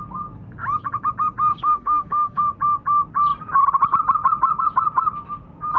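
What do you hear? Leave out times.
Zebra dove (perkutut) cooing.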